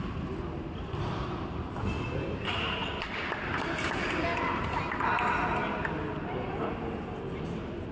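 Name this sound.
badminton rally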